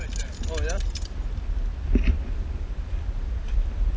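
A dog's metal collar hardware jingling for about a second near the start, as the wet dog moves along the bank. Steady wind rumble on the microphone runs underneath.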